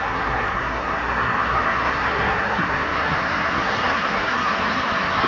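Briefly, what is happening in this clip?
Sound-fitted model of the Fell diesel locomotive 10100 playing its recorded locomotive sounds through its small onboard speaker.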